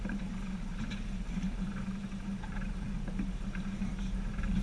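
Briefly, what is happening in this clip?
Twin outboard motors running steadily at trolling speed, a low even hum.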